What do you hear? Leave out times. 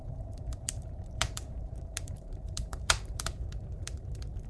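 Wood fire crackling in a wood stove, with irregular sharp pops, a few of them louder, over a steady low rumble of blizzard wind.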